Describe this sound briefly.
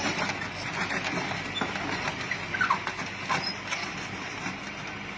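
Mini excavator's diesel engine running under hydraulic load.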